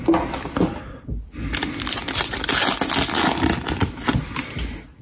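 Foil trading-card pack wrapper being torn open and crinkled: a crackling rip starting a little under two seconds in and lasting about three seconds.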